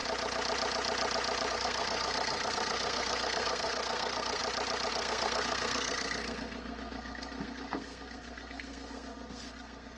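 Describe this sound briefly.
2014 VW Amarok's 2.0-litre twin-turbo four-cylinder diesel idling steadily at about 1000 rpm.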